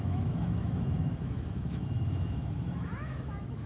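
Wind rumbling on the microphone: a low, steady rumble that slowly eases off.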